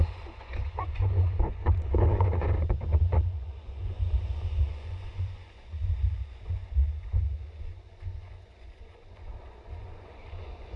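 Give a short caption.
Sea water sloshing and splashing over a surfboard-mounted action camera as the board is paddled through the surf, with a heavy low rumble of water buffeting the camera housing and many sharp splashes, easing off in the later part.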